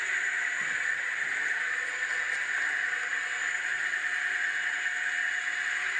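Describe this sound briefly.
Electric juicer's motor running with a loud, steady whine while clementine pieces are pushed down its feed chute and juiced.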